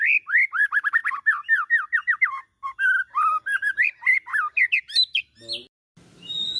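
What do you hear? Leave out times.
White-rumped shama singing: fast volleys of short, sharply down-slurred whistled notes, repeated again and again.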